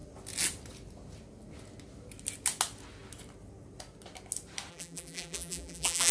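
A food container or packet being worked open by hand: scattered clicks and crinkles, then a longer rustling noise lasting about a second, starting about six seconds in, which is the loudest sound.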